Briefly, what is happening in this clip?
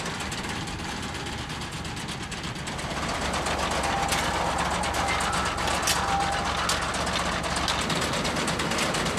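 An early prototype herb harvesting machine running in the field.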